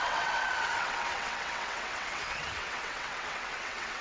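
Large concert-hall audience applauding, with a few cheers near the start, the applause slowly easing off.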